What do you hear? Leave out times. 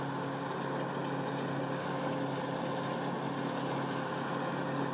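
Massey Ferguson 7360 PL Beta Paralevel combine harvester running steadily while harvesting grain: a dense, even drone of engine and threshing machinery.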